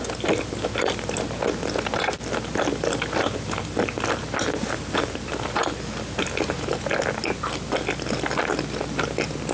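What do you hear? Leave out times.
Close-up chewing and biting of suama, a soft pink Japanese rice-flour sweet: a dense, irregular run of short, sharp mouth clicks.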